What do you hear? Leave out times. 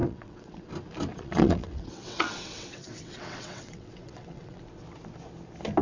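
Scattered metallic clinks and knocks as a socket wrench with a long extension is worked onto the hub bolts behind a truck's steering knuckle, with a couple of brief rustles between them.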